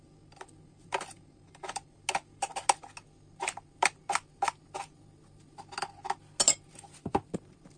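Irregular light clicks and taps of hard plastic as a small food chopper's bowl is handled and its blade assembly lifted out, about twenty short knocks with uneven gaps.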